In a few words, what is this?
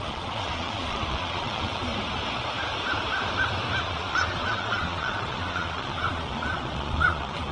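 bird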